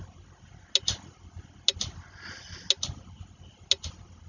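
Quiz countdown timer ticking like a clock, about one sharp tick a second, marking off the seconds left to answer.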